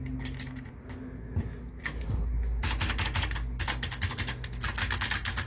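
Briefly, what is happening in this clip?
Typing on a typewriter-style mechanical keyboard with clicky blue switches: a few scattered keystrokes.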